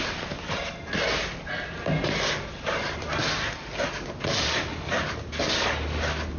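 Hands mixing soft, sticky bread dough in a bowl: short rubbing, squishing strokes about once a second.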